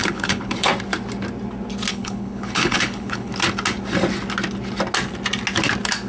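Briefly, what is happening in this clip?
Hard plastic parts of a Megazord toy being handled and snapped together: irregular clicks and clacks, some in quick runs, over a faint steady hum.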